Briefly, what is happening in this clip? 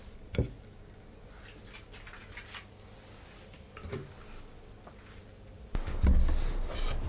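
A dish being handled.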